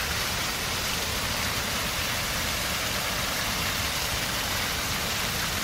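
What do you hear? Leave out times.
Steady rush of water from a small waterfall pouring into a pool, an even hiss with no distinct splashes.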